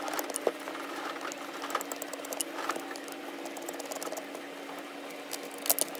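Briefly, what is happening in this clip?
Screwdriver backing out the small screws that hold the two halves of a 1957 Johnson 7.5 hp outboard carburetor body together: scattered light metallic clicks and scrapes.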